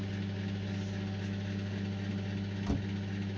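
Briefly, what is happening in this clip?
A steady low machine hum with a handful of sharp clicks scattered through it.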